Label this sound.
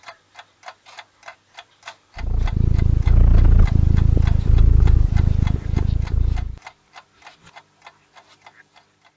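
clock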